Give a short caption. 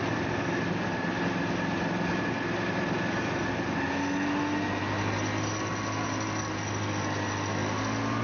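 Rans Coyote ultralight's engine running steadily, heard inside the cockpit over a steady hiss.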